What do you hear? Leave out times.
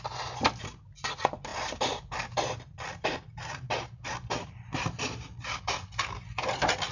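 Scissors snipping through a thin sheet of shrink plastic, a long irregular run of short, sharp cuts.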